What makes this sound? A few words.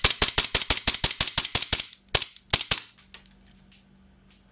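airsoft pistol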